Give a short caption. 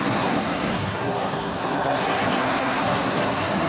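Steady beach ambience: surf washing on the shore, with wind on the microphone.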